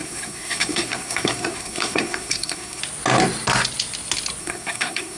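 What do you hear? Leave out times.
Scattered clicks, taps and light knocks of hands handling an ATX power supply's cooling fan and its case section on a workbench, with a couple of brief rustling stretches.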